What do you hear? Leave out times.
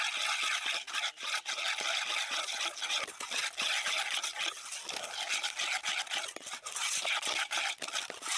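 Wire balloon whisk beating a thick egg-and-flour batter in a metal bowl: quick, rhythmic scraping strokes of the wires against the bowl and through the batter.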